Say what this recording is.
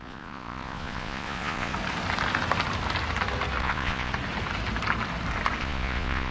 Soundscapes > Urban
Car passing Recording 37
Road, Cars, Transport